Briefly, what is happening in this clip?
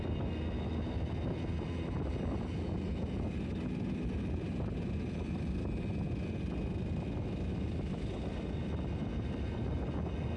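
Romet Ogar 205 moped's 50 cc two-stroke engine running steadily while riding.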